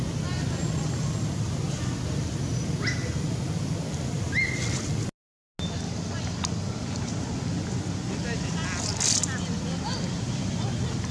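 A loud, steady low rumble with a few short, high rising squeaks from the macaques. The sound cuts out completely for about half a second near the middle.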